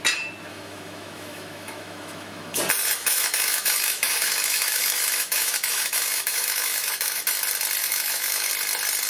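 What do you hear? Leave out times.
Microwave-oven transformer cores clinking now and then against the steel box as they are set in, over a steady low hum.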